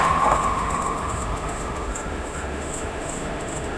Fengzheng Rd., Shoufeng Township - Train traveling through
the sound of Train traveling through, Traffic Sound, Very hot weather
Zoom H2n MS+XY